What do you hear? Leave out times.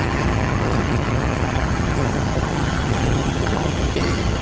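City street traffic.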